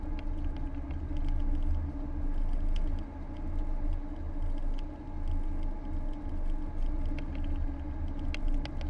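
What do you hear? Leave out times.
Car driving heard from inside the cabin: a steady low rumble of engine and tyres on the road with a constant hum.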